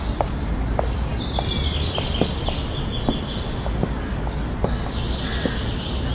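Outdoor ambience of small birds chirping and singing over a steady low rumble, with a string of short clicks roughly every half second.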